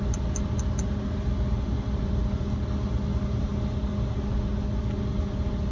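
Car engine idling steadily, heard from inside the cabin as a low even hum. A few quick light ticks sound about half a second in.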